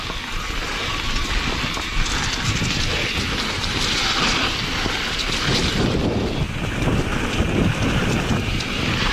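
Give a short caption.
Wind buffeting the microphone of a camera carried on a mountain bike ride, over the rumble of knobby tyres on a dirt trail and the bike rattling over bumps.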